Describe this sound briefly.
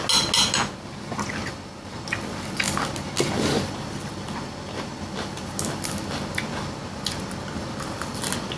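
Fork and spoon clinking and scraping against a bowl of noodle salad.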